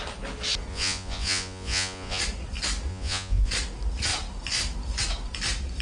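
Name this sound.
grooming tool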